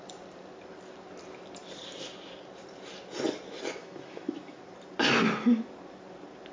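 A woman coughing once, loudly, a little past halfway, with softer throat-clearing noises before it. The spicy seafood-boil sauce is catching the back of her throat.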